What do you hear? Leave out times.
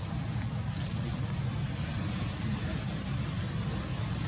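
A steady low rumble.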